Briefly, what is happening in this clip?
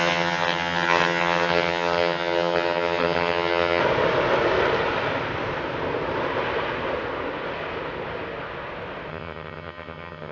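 A Vickers VC10's four Rolls-Royce Conway jet engines.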